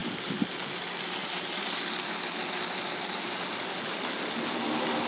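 Bird seed pouring from a bag onto a wooden birdhouse: a steady rush of small seeds spilling over the wood and into its entrance hole.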